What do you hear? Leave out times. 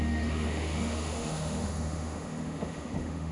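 GWR Turbo diesel multiple unit running past close by and on down the line: a low diesel engine drone with wheel-and-rail hiss.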